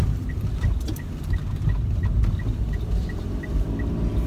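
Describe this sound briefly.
Car cabin noise while driving: a steady low road and engine rumble.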